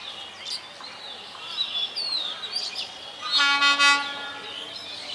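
Diesel locomotive horn sounding one blast, about a second long, about three and a half seconds in, from an approaching train. Birds chirp throughout.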